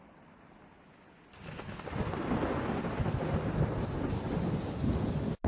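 A loud, long storm rumble that swells suddenly about one and a half seconds in and carries on until it cuts off abruptly near the end, followed at once by a loud rough noise.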